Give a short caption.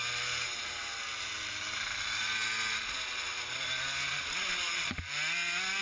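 Honda CR80 two-stroke single-cylinder engine of a shifter kart running at racing speed, its pitch rising and falling with throttle and gear changes.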